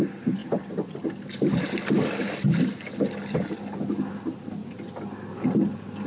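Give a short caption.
Water lapping against a boat's hull in irregular soft knocks and slaps, over a faint steady hum.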